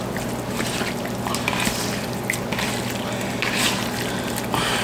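Hands kneading and tossing seasoned raw chicken pieces in a bowl: faint wet squishing with a few small clicks.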